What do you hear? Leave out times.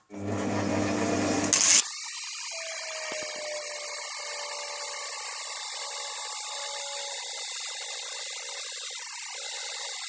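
Angle grinder with a 120-grit flap disc fine-grinding a rifle barrel as it turns in a lathe, a steady hissing grind.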